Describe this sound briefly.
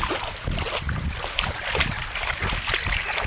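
A dog wading through a shallow creek, water splashing and sloshing irregularly around its legs.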